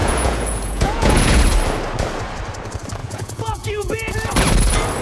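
Rapid automatic gunfire, a dense exchange of rifle and submachine-gun bursts.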